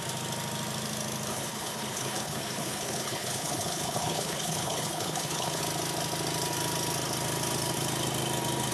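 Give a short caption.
Onan P220G flat-twin engine of a 1979 Sears GT19.9 garden tractor running steadily, the tractor standing still, through its non-original exhaust, which is pretty quiet.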